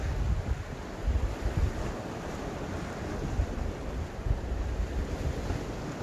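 Strong wind buffeting the microphone in irregular gusts, over a steady rush of sea waves breaking on the rocks.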